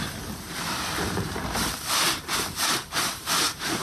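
Soapy bath sponge being squeezed and kneaded by rubber-gloved hands in a basin of foamy detergent water: a steady wet squishing for the first half, then three louder squelches about two-thirds of a second apart.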